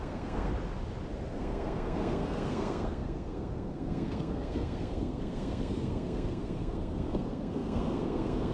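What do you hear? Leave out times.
Ocean surf breaking and washing on the beach, with wind buffeting the microphone.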